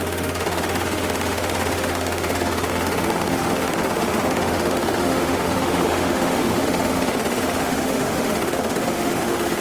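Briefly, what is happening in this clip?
Robinson R22 helicopter running steadily.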